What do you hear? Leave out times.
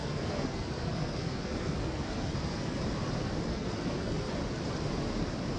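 Water gushing through an old canal lock gate and churning in the lock chamber: a steady rush of white water.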